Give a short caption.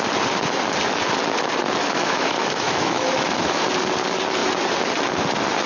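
Steady rain falling on leaves in a forest canopy, a continuous patter of many drops.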